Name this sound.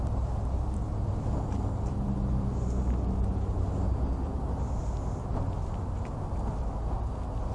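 traffic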